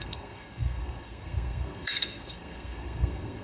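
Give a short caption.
A metal fork clinking against a ceramic bowl and a metal broiler pan as butter pats are lifted and set down.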